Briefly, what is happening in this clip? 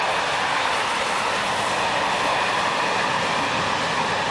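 Freight train of car-carrier wagons hauled by SNCF CC 6500 electric locomotives running past close by.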